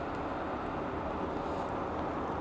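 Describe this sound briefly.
Highway traffic on a wet road: a steady rumble of truck and car engines and tyres, with engine tones sliding in pitch as vehicles pass.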